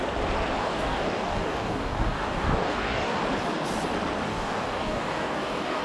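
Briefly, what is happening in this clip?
Shallow river running fast over a gravel and stone riffle: a steady rush of water.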